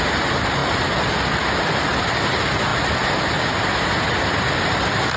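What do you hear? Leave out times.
Flood-swollen river rushing past its eroding bank: a steady, even rush of fast water.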